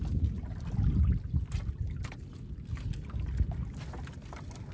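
Water trickling and splashing over a low rumble of wind on the microphone, with a few light clicks.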